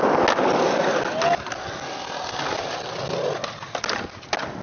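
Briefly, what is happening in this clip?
Skateboard wheels rolling fast over smooth concrete: a loud, steady rumble dotted with sharp clicks and knocks from the board.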